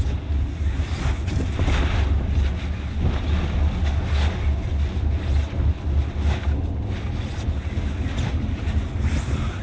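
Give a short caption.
Steady wind buffeting the microphone, a heavy low rumble, with intermittent rustling of new spinnaker sailcloth being pulled from its bag.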